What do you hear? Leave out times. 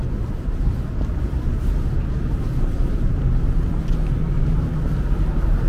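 Steady low rumble of city street traffic mixed with wind buffeting the microphone.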